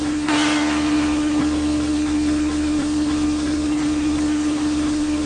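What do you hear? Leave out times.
A steady, unwavering pure tone, like a held sine-wave drone.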